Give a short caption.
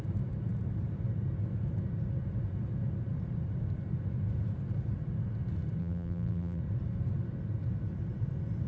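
Cabin noise of a Boeing jet airliner moving on the ground: a loud, steady low rumble of its jet engines and rolling wheels, heard through the fuselage by the window.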